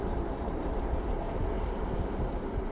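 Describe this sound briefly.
Wind buffeting the microphone and tyres rolling on asphalt as an electric bike rides along, with a faint steady whine from its motor.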